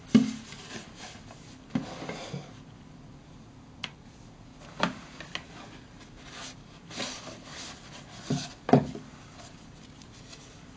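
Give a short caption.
Cardboard watch packaging being handled: the box sliding and rubbing as it comes out of its sleeve and the lid is opened, with scattered light knocks and taps at irregular intervals.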